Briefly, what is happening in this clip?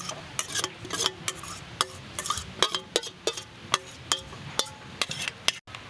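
Metal spoon and chopsticks clinking and knocking against a metal platter while a salad is tossed and heaped.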